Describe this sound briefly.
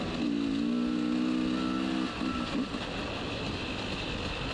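Enduro dirt bike engine under way on a dirt track, its pitch rising and falling with throttle and gear changes, heard from the rider's own bike.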